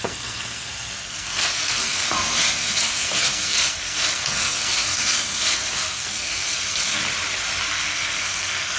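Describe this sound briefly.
Minced chicken sizzling in a wok under single sharp knife strokes on a wooden cutting board as luffa (sponge gourd) is cut.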